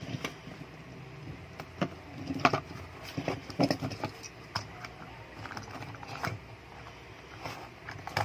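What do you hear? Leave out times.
Handling noises from a small die-cast toy refuse truck being turned over in the hands and set down on a desk: irregular sharp clicks and taps over a soft rustle.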